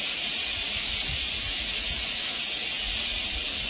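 Steady background hiss with a faint low rumble. No distinct sound events.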